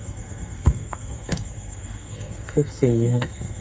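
Crickets chirping steadily in a high, finely pulsing trill, with a few light clicks about a second in as a small metal carburettor is handled; a man starts talking near the end.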